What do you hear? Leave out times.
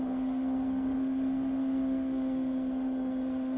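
Honda CB650R's inline-four engine running under way.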